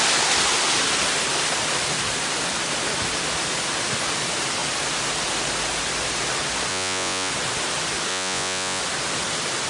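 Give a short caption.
Small waterfall splashing down a rock face into a pool, a steady hissing rush.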